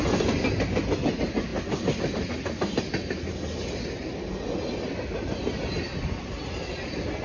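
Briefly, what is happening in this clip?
Freight cars rolling past close by.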